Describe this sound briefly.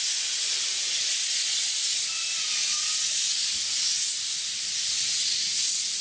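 Steam hissing from the open cylinder drain cocks of a small 1918 Andrew Barclay narrow-gauge tank locomotive as it gets under way after the right-away.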